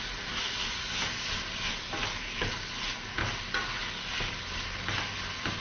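Chopped green beans, zucchini and spinach sizzling in a stainless steel pot as a wooden spoon stirs them. The spoon scrapes or taps against the pot every third to half second over the steady hiss of frying.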